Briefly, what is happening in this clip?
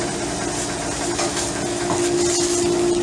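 Steady motor hum with a constant pitch.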